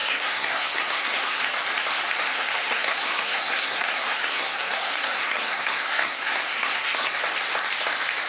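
Audience applauding: a large seated crowd clapping steadily.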